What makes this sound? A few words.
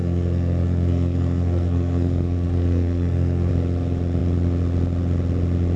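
airplane engine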